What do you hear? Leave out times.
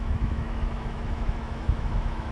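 Heavy-duty wrecker's engine running with its PTO-driven hydraulics engaged, a loud low rumble.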